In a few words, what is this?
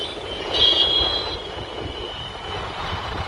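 traffic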